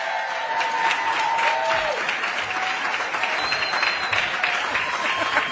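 A roomful of people applauding, dense steady clapping with a few voices calling out over it; the clapping grows louder near the end.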